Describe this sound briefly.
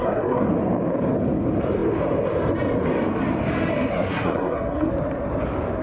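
F-16 fighter jet's engine heard from the ground as the jet manoeuvres overhead: a loud, steady rush of jet noise.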